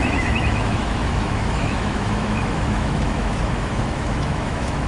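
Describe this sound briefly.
Steady traffic rumble.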